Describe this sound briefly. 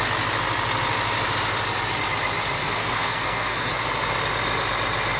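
2005 Claas Jaguar 870 self-propelled forage harvester's diesel engine idling steadily.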